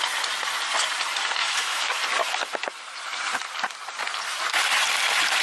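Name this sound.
frying food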